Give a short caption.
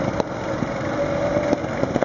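Several small-engined rental go-karts pulling away and running around the track together, a blend of engine notes that rise and fall as they accelerate and pass.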